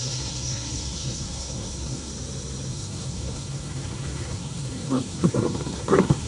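Steady outdoor ambience of insects buzzing in a high band over a low, even hum, then a run of short knocks and rattles in the last couple of seconds.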